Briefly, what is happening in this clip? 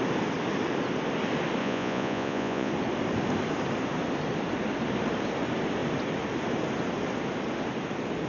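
Sea surf washing against a rocky shore.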